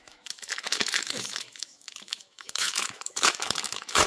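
Foil wrapper of a hockey card pack crinkling and tearing as it is pulled open by hand, in irregular bursts of crackle, the loudest a little after four seconds in.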